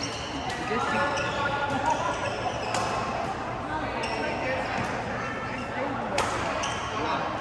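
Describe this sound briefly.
Badminton rackets striking a shuttlecock in rallies: many sharp, short hits at irregular intervals, echoing in a large hall, over steady chatter of voices.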